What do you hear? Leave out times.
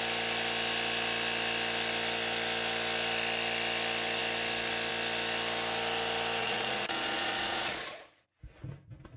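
Parkside PAK 20-Li B2 cordless compressor running steadily while inflating a beach ball through a valve adapter.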